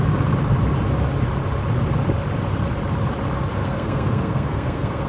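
A sailing ketch's engine running steadily: an even low rumble with a faint steady hum above it.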